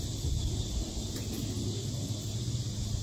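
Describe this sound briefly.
Outdoor ambience: wind buffeting the microphone in an uneven low rumble, under a steady high hiss.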